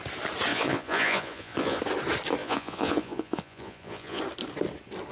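Phone packaging being handled and torn open by hand: irregular rustling, crinkling and tearing scrapes with a few sharp clicks, the sharpest about one and a half seconds in and near the end.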